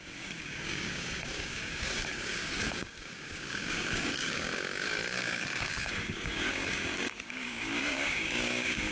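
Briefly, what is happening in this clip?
Kawasaki motocross bike's engine heard from a camera mounted on the bike, revving up and down as it is ridden hard over the track, with wind noise and many short clicks and knocks.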